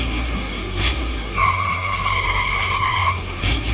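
A dragon swing carnival ride in motion: a steady low machinery hum with whooshing surges as the gondola swings past. About one and a half seconds in, a long high-pitched squeal is held for nearly two seconds.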